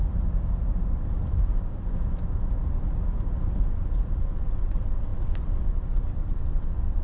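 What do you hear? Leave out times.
The BMW 330xd's six-cylinder diesel heard from inside the cabin.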